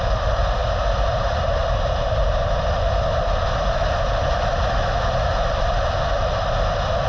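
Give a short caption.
Steady wind and road noise on a camera mounted outside a moving car, a constant rushing hiss over a low rumble.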